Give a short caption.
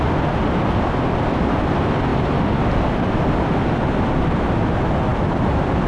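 Fast-flowing river in spate, a steady full rushing of water.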